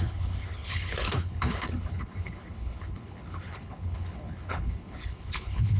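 A handful of faint, short clicks and light knocks from handling the exit sign and emergency light combo fixtures as they are set up for testing, over a low hum. Three clicks fall in the first two seconds and two more near the end.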